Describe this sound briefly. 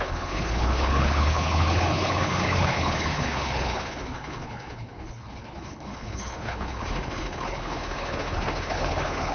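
Iveco ACCO side-loader garbage truck's diesel engine.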